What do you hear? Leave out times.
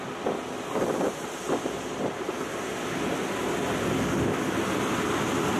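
Volvo R100 rigid dump truck driving toward and past on a gravel road: engine and tyre noise that grows steadily louder as it approaches.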